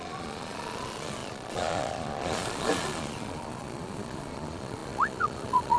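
2015 Yamaha R1's crossplane inline-four engine running at low speed through stopped traffic, its pitch rising as it is throttled on about one and a half seconds in, over road and wind noise. A few short, high chirps come near the end.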